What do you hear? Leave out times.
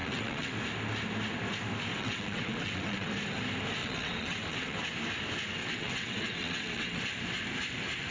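Gourd rattle shaken hard in a steady rhythm, a dense rattling hiss with even beats, accompanying a dance.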